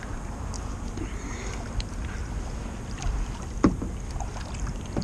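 Kayak paddling: a double-bladed paddle dipping and splashing in the water, with a few sharp taps, over a low rumble of wind on the microphone.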